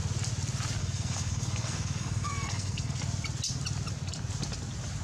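A small engine runs steadily in a low drone, with scattered light clicks and crackles, like feet on dry leaves. A sharp click sounds about three seconds in, and a short faint squeak comes about two seconds in.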